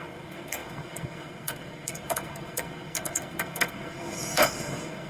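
Computer keyboard keys being typed, a dozen or so light, scattered clicks, with one sharper key strike a little over four seconds in.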